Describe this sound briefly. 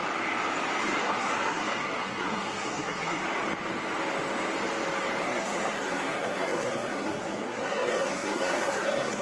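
Airbus A300F4-622R freighter's Pratt & Whitney PW4158 turbofans running loud and steady through the landing touchdown and rollout, with a whine that slowly falls in pitch as the jet slows on the runway.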